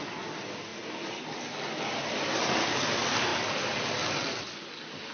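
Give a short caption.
00 gauge model trains running on the layout: their motors whirring and wheels rumbling along the track as a steady hiss.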